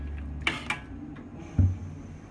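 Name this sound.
spatula and wok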